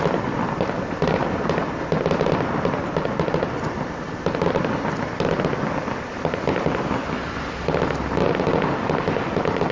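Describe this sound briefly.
Aerial fireworks display bursting in a continuous barrage.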